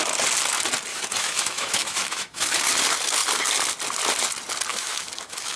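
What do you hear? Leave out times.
Thick aluminium foil crinkling and crackling as it is folded and pressed tightly around a slab of beef ribs by gloved hands, with brief pauses between handfuls.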